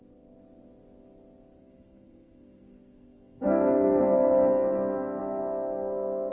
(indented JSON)
{
  "title": "Osek, Česká republika - walking in the cloister",
  "date": "2015-09-25 15:21:00",
  "latitude": "50.62",
  "longitude": "13.69",
  "altitude": "312",
  "timezone": "Europe/Prague"
}